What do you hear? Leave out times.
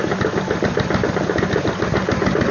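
A small engine running steadily with a fast, even beat and a constant low hum.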